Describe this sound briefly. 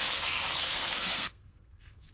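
Potatoes, onions and meat sizzling loudly in a cast-iron frying pan while being stirred with a metal spoon.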